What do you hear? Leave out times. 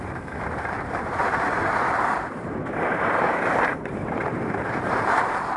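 Edges sliding and scraping over hard-packed groomed snow on a fast downhill run, a continuous rough hiss that surges and dips with each turn and bump.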